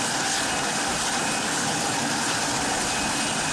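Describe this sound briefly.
Kawasaki C-2 military transport's two General Electric CF6 turbofan engines running as the aircraft taxis.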